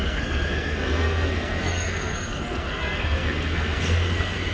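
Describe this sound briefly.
London double-decker buses running in street traffic: a low engine rumble, with a whine that rises and falls several times as the buses pull away and slow.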